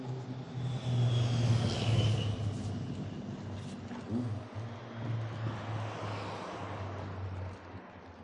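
Road traffic: a car passing on the street, loudest about a half to two and a half seconds in, then a steadier, lower engine hum that drops away near the end.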